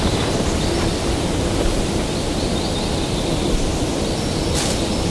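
Steady outdoor forest ambience: a constant hiss of background noise with a faint high insect hum, and a few short dry rustling clicks near the end.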